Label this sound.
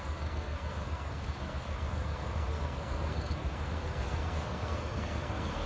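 truck engine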